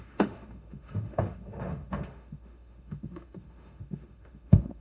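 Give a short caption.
Scattered knocks, bumps and clatter in a small room as someone moves about.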